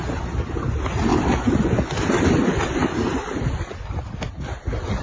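Loud, irregular rushing and rumbling of wind and handling noise on a phone microphone as the phone is moved quickly.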